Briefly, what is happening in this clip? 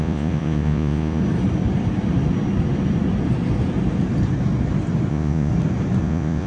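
Airbus A321 cabin noise during descent: a steady low rumble of engines and airflow heard from a seat just behind the wing.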